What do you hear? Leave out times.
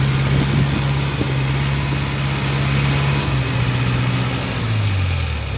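Engine of a tracked rice-carrier crawler running steadily as it drives, laden with rice sacks, with a pitched hum.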